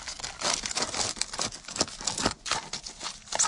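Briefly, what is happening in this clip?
A metal putty knife stirring and scraping a fast-setting crack-repair mortar in a plastic tub, a steady run of gritty scrapes and clicks.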